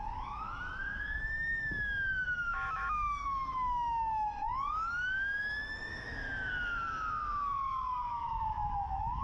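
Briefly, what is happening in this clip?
A siren wailing in a steady cycle.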